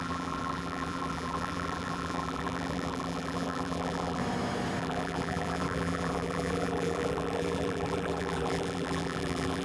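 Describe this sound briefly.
John Deere 8800i self-propelled forage harvester chopping whole-crop rye, its engine and chopper running steadily alongside a tractor pulling a trailer.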